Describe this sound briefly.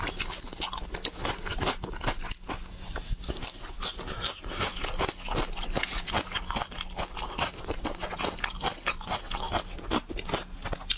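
Close-miked eating sounds: continuous wet chewing and crunching of fresh greens and shrimp in chili sauce, with many small clicks and a spoon clinking on the tray.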